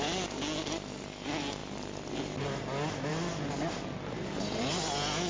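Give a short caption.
Enduro dirt bike engines revving up and down as the riders ride the off-road course.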